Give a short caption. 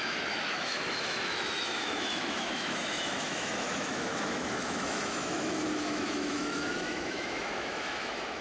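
Airbus A330-200's twin Pratt & Whitney PW4000 turbofans on final approach.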